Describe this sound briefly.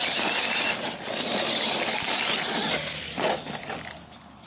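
Radio-controlled monster truck driving over rough dirt and grass, its motors and gears whining as the throttle comes on and off.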